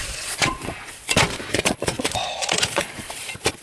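Dry sticks being snapped by hand for firewood: a quick series of sharp wooden cracks and splintering.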